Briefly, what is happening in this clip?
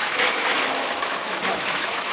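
Rustling and light clattering from bagged frozen pork being handled in wire baskets, over a steady hiss.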